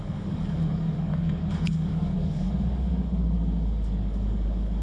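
Bass boat's outboard motor idling with a steady low hum, and a single sharp click a little under two seconds in.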